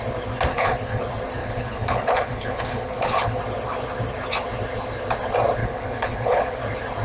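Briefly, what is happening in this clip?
Spatula and fork clicking and scraping against a nonstick frying pan as sausage is chopped into small pieces in it: irregular light taps.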